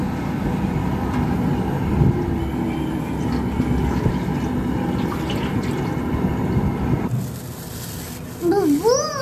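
Cooking oil poured in a steady stream from a metal can into a large, empty aluminium cooking pot, stopping about seven seconds in. A child's voice is heard briefly near the end.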